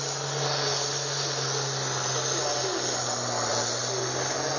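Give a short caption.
Pulling tractor's engine running at high, steady revs during a pull, a loud, even drone.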